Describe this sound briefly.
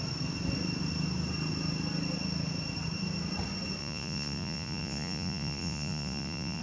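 Steady outdoor drone of insects, held at one high pitch without a break, over a constant rushing hiss.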